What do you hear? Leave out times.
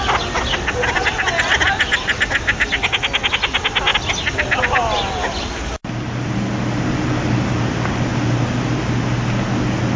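Inca terns calling.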